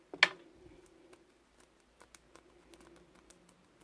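Fingers working a wax-coated wool ear, giving faint scattered ticks and rustles, with one sharper click about half a second in.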